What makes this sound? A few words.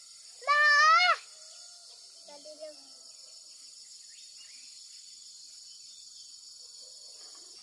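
child voice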